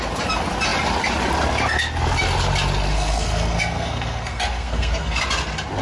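Heavy truck's diesel engine running with scattered knocks and rattles. About six seconds in it grows louder, as the engine pulls harder.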